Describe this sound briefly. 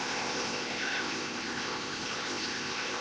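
Diesel locomotive's multi-tone air horn sounding two blasts.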